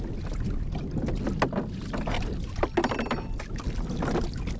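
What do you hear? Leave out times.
Wooden rowing dinghy being rowed, with a few hollow knocks and a creak from the oars in their rowlocks over water sloshing at the hull. Wind is buffeting the microphone.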